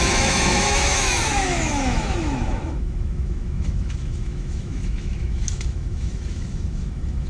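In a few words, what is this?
electric chainsaw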